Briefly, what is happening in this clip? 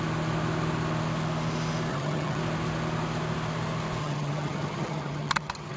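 Electrolux microwave oven running with a steady electrical hum while it heats a crushed aluminium can.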